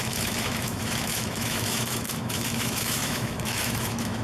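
A clear plastic bag crinkling and rustling continuously as a pistol is worked out of it by hand.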